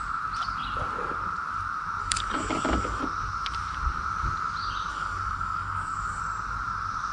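Chorus of Brood X 17-year periodical cicadas: a steady drone held on one pitch throughout, with a few faint ticks.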